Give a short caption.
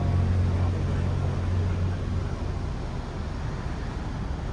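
Hong Kong electric double-decker tram running, heard from its upper deck with the windows open: a steady rumble of the tram and street traffic.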